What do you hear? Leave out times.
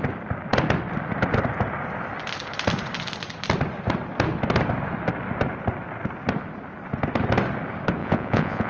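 Aerial firework shells bursting in quick succession: a dense barrage of sharp bangs and crackle over a constant low rumble, beginning abruptly.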